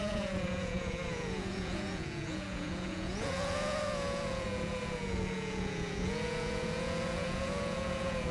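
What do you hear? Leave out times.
Mini FPV quadcopter's brushless RCX 1806 motors spinning 5040 three-blade props, heard from the onboard camera: a loud, steady whine that rises and falls in pitch with the throttle.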